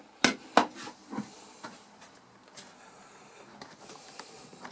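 Two sharp knocks of hard objects in quick succession, followed by a few lighter taps and then a faint steady hiss, in a small enclosed cabin.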